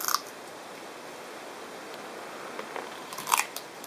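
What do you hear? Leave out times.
Leopard tortoise biting and chewing a thornless prickly pear cactus pad.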